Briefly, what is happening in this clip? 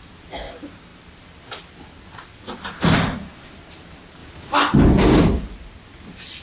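Bodies hitting judo mats in aikido breakfalls.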